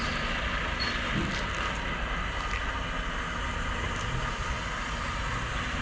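Semi truck's diesel engine running steadily at low speed as the tractor-trailer pulls slowly through a tight turn.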